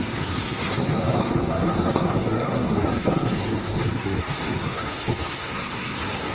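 Preet combine harvester running steadily while unloading, with the rushing hiss of shelled maize grain pouring from its unloading spout into a trolley; the sound grows fuller about half a second in.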